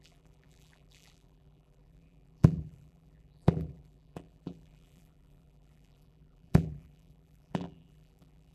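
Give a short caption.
Knife chopping bunches of fresh mint and dragonhead stems on a wooden stump.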